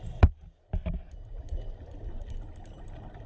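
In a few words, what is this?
scuba bubbles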